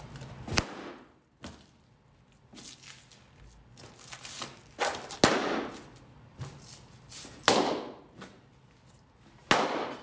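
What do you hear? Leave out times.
Latex balloons bursting one after another as they are stomped underfoot: about a dozen loud, sharp pops at uneven intervals, mixed with the thuds of boots on a wooden floor.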